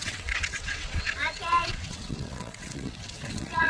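Two short, high-pitched wordless vocal calls, one about midway and one right at the end, over a steady low rumble.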